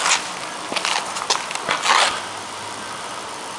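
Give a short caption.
Footsteps scuffing on gritty pavement.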